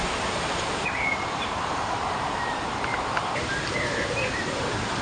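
Outdoor woodland ambience: a steady faint background hiss with a few brief, faint bird chirps, and a couple of soft low bumps just after the start.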